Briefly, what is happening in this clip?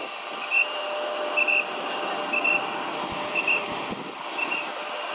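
A motorized passenger stair truck's warning beeper sounds as the truck drives up to a parked airliner.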